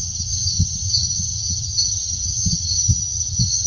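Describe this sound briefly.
Rainforest insect chorus: a steady high-pitched buzzing with many short repeated chirps on top, over an uneven low rumble.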